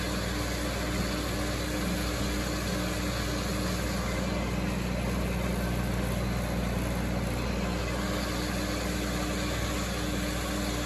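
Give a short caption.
Massey Ferguson 165 tractor running steadily under load while mowing hay, the engine holding an even speed.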